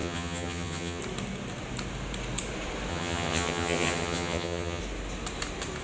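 Small metal clicks and ticks, irregular and many, from the mechanism of a YS Star sewing-machine buttonhole attachment being worked by hand, over a steady background hum.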